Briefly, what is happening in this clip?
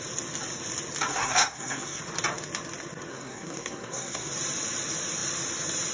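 Fried rice stir-frying in a wok over a gas burner: a steady hiss of flame and sizzle, broken now and then by short scrapes and clacks of the spatula against the wok as the rice is tossed.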